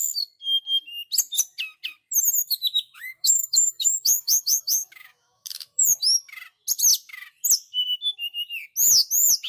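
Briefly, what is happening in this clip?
Caged tledekan gunung, a blue flycatcher, singing loud, rapid, high-pitched warbled phrases of varied chirps and trills, with a few short pauses.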